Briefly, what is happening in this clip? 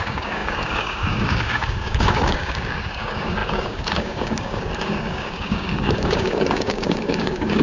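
Kona Satori mountain bike rolling down a dirt trail: tyre noise and wind buffeting on the camera's microphone make a steady rumble, with frequent clicks and knocks as the bike rattles over bumps.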